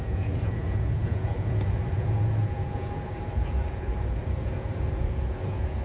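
Interior running noise of an A32 (Alstom Citadis) tram in motion: a steady low rumble of wheels on rails, with a faint steady whine above it.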